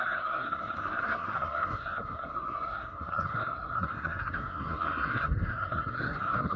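A dense chorus of many frogs calling at once from a marsh pool, a steady continuous din of overlapping trilling calls.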